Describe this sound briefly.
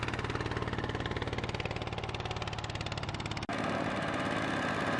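Single-cylinder diesel engine of a two-wheel walking tractor running steadily under load while it hauls a heavily laden trailer through mud. The engine note changes abruptly a few times.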